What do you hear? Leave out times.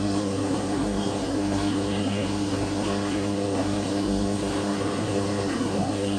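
A steady low background hum made of several fixed tones, like a small motor or electrical appliance running. It keeps the same level throughout, with no speech.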